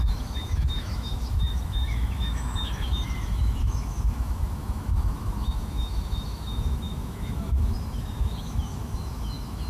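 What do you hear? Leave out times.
Outdoor background: an uneven low rumble of wind on the microphone, with scattered short bird chirps and a faint steady high thin tone.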